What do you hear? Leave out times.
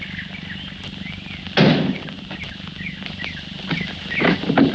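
Birds chirping in a quick run of short, high notes over quiet outdoor ambience.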